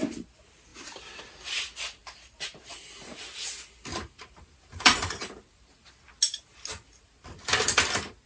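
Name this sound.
metal tools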